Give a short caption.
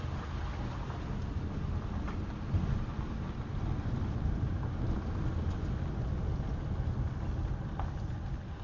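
Car driving on a gravel mountain road, heard from inside the cabin: a steady low rumble of engine and tyres on gravel.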